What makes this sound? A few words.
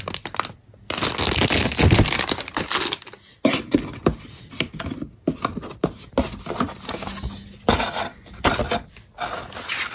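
plastic bag and paper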